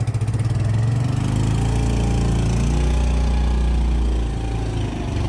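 Small fishing boat's engine running close by, pulsing at first, then revving up to a steady, louder run as the boat pulls away. It dips briefly and then cuts off suddenly near the end.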